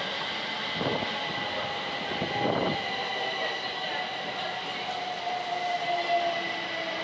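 Class 379 Electrostar electric multiple unit running past the platform: steady wheel-on-rail rumble with a high whine and a lower tone that falls slowly in pitch. There are two short, louder rumbles about one and three seconds in.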